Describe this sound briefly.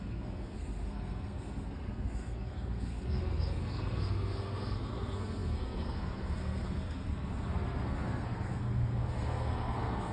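Road traffic.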